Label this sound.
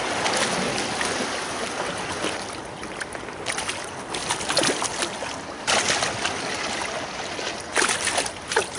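water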